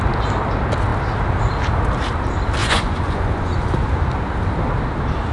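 Steady outdoor background noise, mostly a low rumble, with a single sharp click about halfway through.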